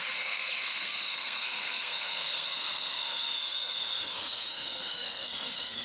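Powered ice auger drilling a fishing hole through lake ice: a steady motor whine with a high-pitched tone that wavers slightly as the auger bites.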